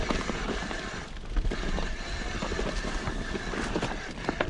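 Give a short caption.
Mountain bike descending a rough, stony trail: tyres rolling and crunching over rock and gravel while the bike rattles and knocks over the bumps.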